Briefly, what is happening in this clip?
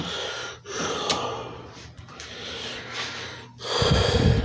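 Handling noises from a CED videodisc caddy being handled and loaded into the player.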